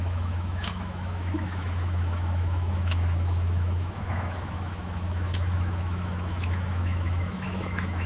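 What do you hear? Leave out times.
A steady high insect trill over a low steady hum, with a few light clicks of hand tools on the metal valve body.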